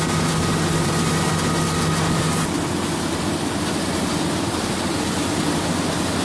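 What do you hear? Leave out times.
Fieldking combine harvester running steadily as it cuts grain: a low engine hum under a dense mechanical rush.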